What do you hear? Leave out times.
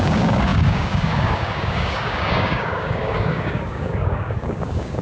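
Buk surface-to-air missile launched from its tracked launcher.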